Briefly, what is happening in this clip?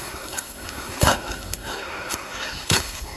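Ice axe picks being swung into hard snow and ice on a winter gully climb.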